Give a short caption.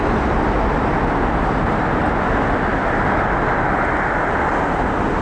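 Diesel multiple unit formed of two Class 153s and Class 170 unit 170510 pulling away, a steady loud run of engine and wheel noise with a low rumble.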